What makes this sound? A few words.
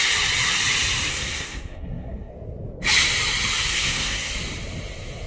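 hiss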